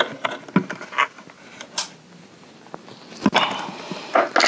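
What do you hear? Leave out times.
Small metal spanner working a terminal bolt on a plastic battery case lid: irregular metal clicks and scrapes.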